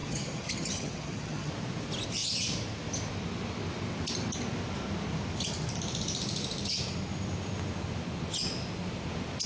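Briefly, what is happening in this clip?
Caged lovebirds giving short, sharp, high-pitched chirps, some single and some in quick runs, the rapid ticking chatter that lovebird keepers call "ngetik". A steady low hum runs underneath.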